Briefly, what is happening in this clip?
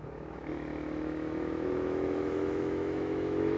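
Motorcycle engine under way.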